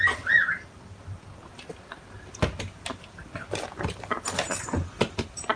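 An African grey parrot whistles two short notes, each rising and falling, within the first second. From about halfway in comes a run of light clicks and jingling.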